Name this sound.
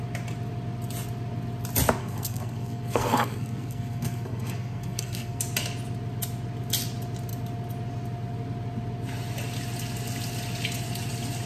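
kitchen knife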